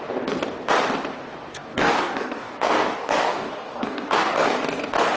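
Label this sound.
fireworks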